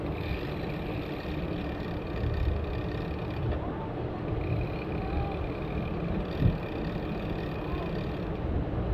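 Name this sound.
road traffic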